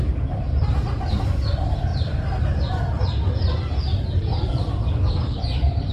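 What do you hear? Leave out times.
Chickens calling in the background.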